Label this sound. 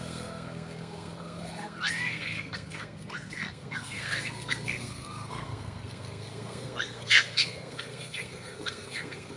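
vehicle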